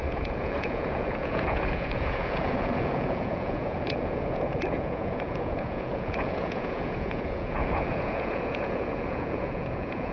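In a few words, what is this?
water splashing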